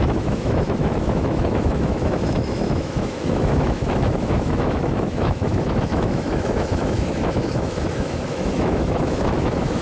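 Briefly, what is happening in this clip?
Passenger train running at speed, heard from an open carriage window: a steady rumble of wheels on the rails mixed with wind buffeting the microphone.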